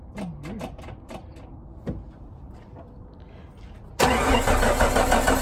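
A 1998 Jeep Wrangler TJ's engine is cranked over by the starter, cutting in suddenly about three and a half seconds in and turning over with an even, pulsing rhythm without catching. This is the car's crank-no-start fault: there is no injector pulse and no coil signal.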